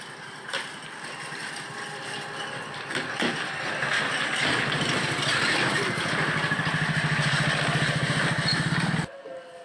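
An engine running with a fast, even pulse, growing louder over several seconds and then cutting off suddenly, with a sharp knock a few seconds in.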